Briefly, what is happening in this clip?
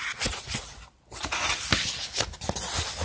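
Paper pages of a book being turned and leafed through by hand.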